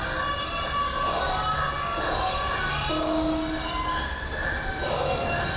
懋靈殿, Magong City - In the temple
In the temple, Small village, Traffic Sound
Penghu County, Magong City, 23 October, ~17:00